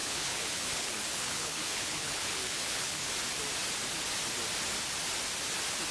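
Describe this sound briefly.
FM radio receiver tuned to a weak long-distance signal from TRT1 Izmir, arriving by troposcatter: steady static hiss with faint Turkish speech coming and going through the noise.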